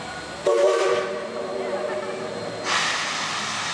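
The Cinderella steam locomotive's whistle gives a short blast of several tones at once, starting about a second in and fading away. From about three seconds in, steam hisses loudly from the locomotive.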